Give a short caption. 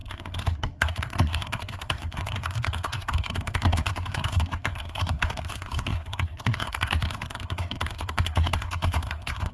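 Fast, continuous typing on an RK61 60% mechanical keyboard fitted with PBT Cherry-profile keycaps.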